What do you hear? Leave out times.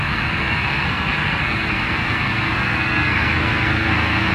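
Embraer E195 airliner's twin turbofan engines running at low thrust as it taxis onto the runway and lines up: a steady jet rumble with a turbine whine.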